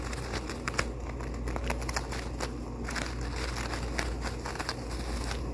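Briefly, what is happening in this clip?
A hamster chewing and tearing at a paper towel: faint, continuous crinkling with small rips and many quick, irregular ticks, over a steady low hum.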